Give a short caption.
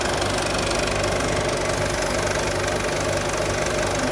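35mm film projector running steadily, its motor and film transport making a continuous mechanical whirr.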